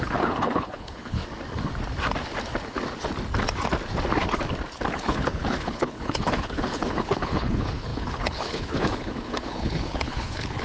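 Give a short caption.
Wind buffeting the action-camera microphone over the steady rumble of a Nukeproof Mega mountain bike's tyres on a rocky dirt trail at descending speed, with frequent small knocks and rattles from the bike over the stones.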